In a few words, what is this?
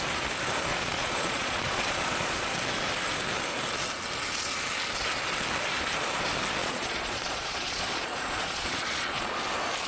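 hiss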